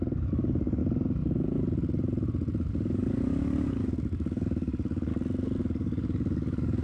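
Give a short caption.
Motorcycle engine running steadily under way, heard loud from the rider's seat.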